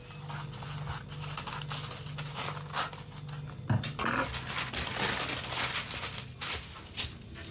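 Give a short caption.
Baking paper crinkling and rustling as it is crumpled and pressed flat into a metal baking tray.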